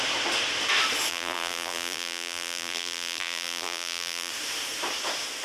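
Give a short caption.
Bootmaking hand work on a leather boot bottom over a steady background hiss: a few scrapes and clicks of a hand tool on the welt.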